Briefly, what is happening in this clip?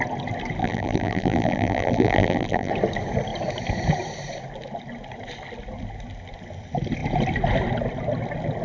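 Moving water.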